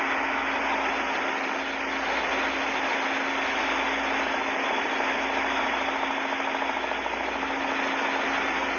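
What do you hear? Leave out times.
Motorboat engine running steadily, a constant hum under a loud, even rushing noise.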